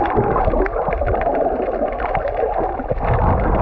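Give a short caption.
Underwater reef sound through a camera housing.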